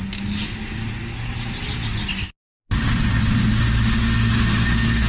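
Low steady motor hum, like an engine running, broken by a short dead-silent gap about two and a half seconds in and louder after it.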